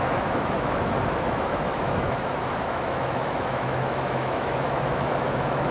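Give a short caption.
Fire burning in a RIDGID job box.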